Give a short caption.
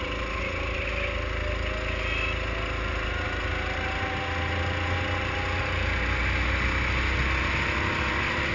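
Racing kart engine at full race pace, heard from the driver's seat: the revs climb on the straights and drop several times going into the corners, with a steady low rumble underneath.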